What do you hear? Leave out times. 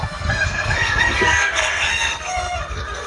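Gamefowl roosters crowing and chickens clucking, many calls overlapping, over a steady low rumble.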